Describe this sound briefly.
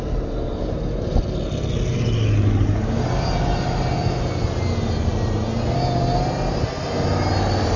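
Corvette C7 Z06's supercharged V8, fitted with a big cam and a Magnuson 2650 supercharger, accelerating hard and shifting, its revs rising and dropping again and again.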